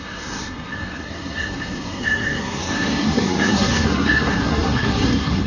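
NJ Transit electric train with Comet coaches pulling into the station and passing close by. It rumbles louder from about three seconds in, with a low hum, and short high-pitched squeals come and go throughout.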